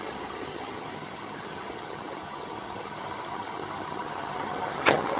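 Steady outdoor road noise that slowly grows louder toward the end as a car approaches on the road, with one sharp click a little over four and a half seconds in.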